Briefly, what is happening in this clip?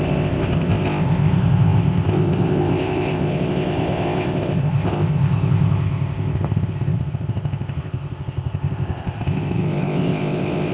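Small motorcycle engine running a circular saw blade mounted beside its rear wheel, used to cut wood.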